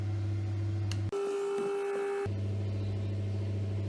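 Steady low electrical hum. About a second in it gives way to a steady, higher single tone lasting about a second, then the hum resumes.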